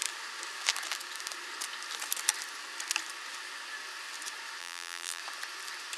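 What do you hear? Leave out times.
Stickers being peeled off their backing paper and handled, making faint, irregular small crackles and ticks.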